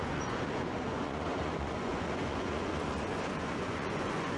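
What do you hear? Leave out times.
Montreal Metro MR-73 rubber-tyred train heard from inside the car, running loud and steady as it moves from the station into the tunnel.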